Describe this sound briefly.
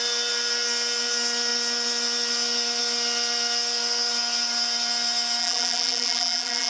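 Makita handheld plunge router running steadily at speed 3 on its dial, slowed down for a 3/4-inch bit, as it is pushed along a board cutting a groove.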